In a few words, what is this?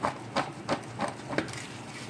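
sieve shaking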